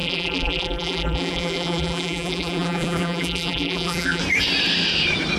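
A bird gives a couple of short chirps and then a buzzy trill about four and a half seconds in, over a steady low rumble of outdoor noise.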